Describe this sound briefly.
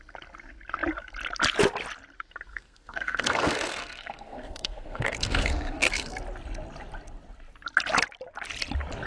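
Pool water splashing and sloshing around a camera held on a pole in the water.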